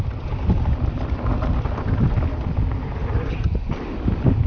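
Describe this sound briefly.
Mountain bike rolling fast down a dirt singletrack: wind noise on the action camera's microphone over knobby tyres on dirt and the bike rattling over bumps.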